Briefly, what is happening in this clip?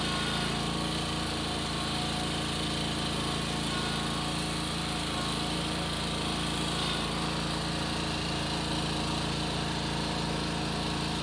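Riding lawn mower's engine running steadily at a constant speed, heard from the operator's seat.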